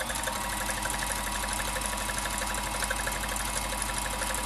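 Vintage Janome Combi DX 502 sewing machine running steadily at speed, its needle stitching in a fast, even rhythm while sewing one side of a multi-step buttonhole.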